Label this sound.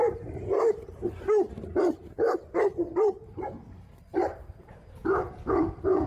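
dog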